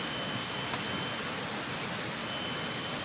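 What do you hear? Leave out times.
Rainforest ambience: a steady hiss with thin, high insect tones that come and go.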